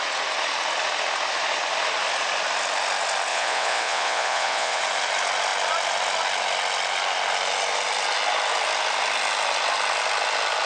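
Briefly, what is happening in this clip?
Farm-stock John Deere diesel tractor running hard and steady under full load while dragging a weight-transfer pulling sled down the track.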